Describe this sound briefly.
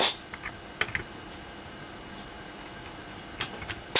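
Vacuum desoldering gun sucking molten solder off the legs of a bridge rectifier on a circuit board.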